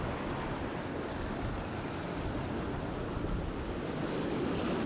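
Sea waves washing and breaking against jetty boulders, a steady surf wash, with wind buffeting the microphone; the wash grows a little louder near the end.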